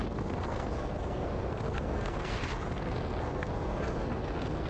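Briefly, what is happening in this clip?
Sea-Doo 300 personal watercraft's supercharged Rotax three-cylinder engine running at a steady cruising speed, with heavy wind noise buffeting the microphone.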